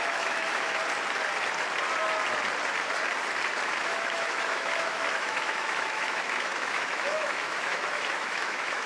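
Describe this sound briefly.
Sustained applause from a large crowd.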